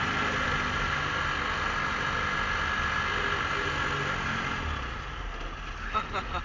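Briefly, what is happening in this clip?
A KTM 350 EXC-F dirt bike's single-cylinder four-stroke engine running at road speed.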